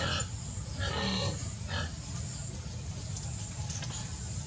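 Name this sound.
monkey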